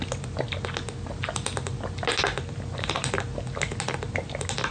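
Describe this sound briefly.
Drinking water from a small plastic bottle: a run of faint clicky swallows and gulps, with the thin plastic bottle crinkling, a few louder gulps now and then.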